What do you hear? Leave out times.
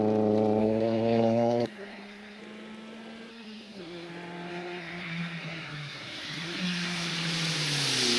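Rally car engines revving hard as the cars pass, their pitch climbing and dropping through gear changes, in several separate passes cut one after another.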